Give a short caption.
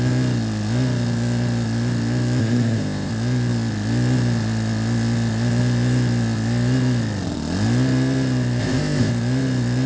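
Toyan FS-S100AT miniature single-cylinder four-stroke model engine running on 20% nitro RC fuel with its exhaust fitted.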